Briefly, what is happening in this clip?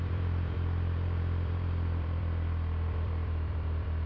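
Honda Click i scooter's single-cylinder engine running steadily at low road speed, with road and wind noise.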